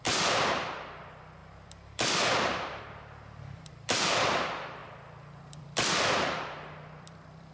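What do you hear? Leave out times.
Kel-Tec RDB bullpup rifle firing 5.56 NATO M193 55-grain FMJ rounds in slow, evenly paced semi-automatic fire.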